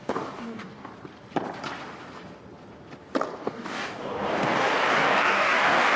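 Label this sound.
tennis ball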